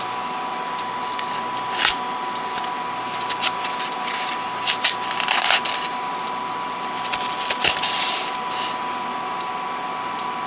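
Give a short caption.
Yarn strands being pulled and slipped into the notches of a cardboard weaving loom.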